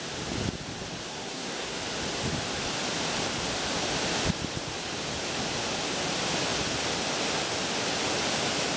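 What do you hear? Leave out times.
Creek water rushing steadily over a low falls, a constant hiss of falling water.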